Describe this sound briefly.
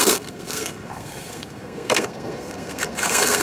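Plastic toy excavator bucket scraping and digging in sand, moved by hand: a string of short scrapes and plastic clicks.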